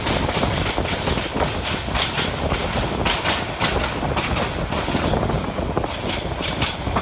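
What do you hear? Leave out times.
Passenger train running, heard from aboard at an open window: a steady low rumble of wheels on the track with a clickety-clack of sharp clicks as the wheels pass over rail joints.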